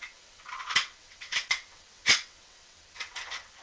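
Sharp plastic clicks and a brief rustle of nylon as the thumb quick-release buckle on a drop leg holster is popped and an airsoft pistol is drawn out. The clicks are scattered, a cluster of them near the end, and the loudest comes a little past two seconds in.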